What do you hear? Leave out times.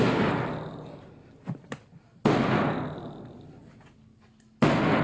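Bass drum struck with a padded mallet.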